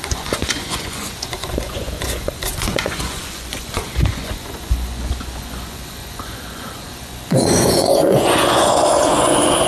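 Handling noise close to the microphone: scattered light clicks and knocks, then, about three-quarters of the way in, a louder rough rushing noise that lasts a couple of seconds.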